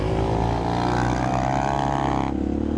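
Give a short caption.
Sport quad (ATV) engine running under load on a dirt track, its pitch rising and falling repeatedly as the rider opens and closes the throttle and changes gear.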